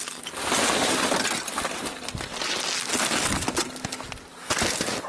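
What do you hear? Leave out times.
Deep, packed snow crunching and crumbling in a dense run of crackles, from boots tramping through it and snow being broken up and pushed off the motorcycle.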